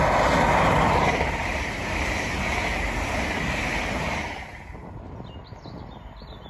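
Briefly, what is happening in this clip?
A train passing the lineside.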